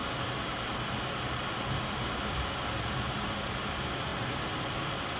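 Steady background noise, an even hiss with a low hum beneath it, without change.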